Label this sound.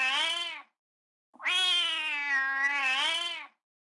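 cat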